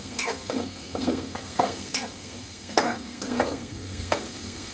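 A metal spoon scraping and knocking irregularly against a metal pan as onion, ginger garlic paste and curry leaves are stirred in melted butter, over a steady sizzle of frying.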